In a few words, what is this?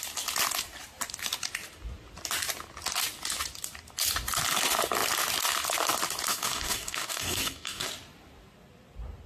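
candy wrapper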